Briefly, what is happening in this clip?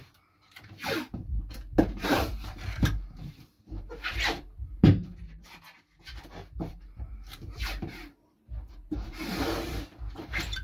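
Packing tape pulled off its roll onto a cardboard box and rubbed flat by hand: rasping tears and scrapes.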